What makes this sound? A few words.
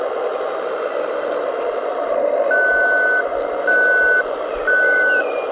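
reversing beeper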